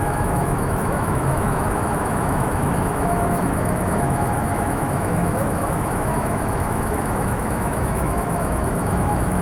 Soundscapes > Urban
Night Ambience with Distant Funfair
Recorded from a balcony in a quiet residential area with a Zoom H6 Essential. You can hear a distant funfair in the background, occasional dogs barking, some light traffic, and the gentle sound of a cool night breeze. A calm but lively night atmosphere.
carnival, funfair, town